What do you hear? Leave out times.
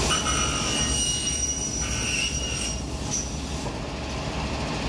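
Aluminium-cutting saw running with a steady hum.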